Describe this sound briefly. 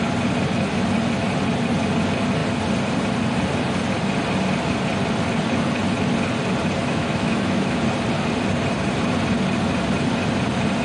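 Steady hum of a small motor.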